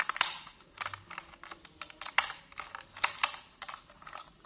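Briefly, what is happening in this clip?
Plastic toy police van handled in gloved hands: irregular clicks, taps and rattles of its plastic body and parts.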